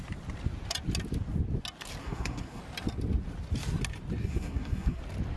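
Wind buffeting the microphone, with a scatter of sharp clicks and rustles from handling a live crayfish and a plastic measuring gauge over a mesh catch bag.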